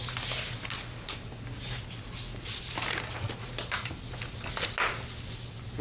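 Steady low room hum with scattered light clicks and handling noises, one sharp click about five seconds in. Just after six seconds, a knock as a plastic water bottle is set down on a table.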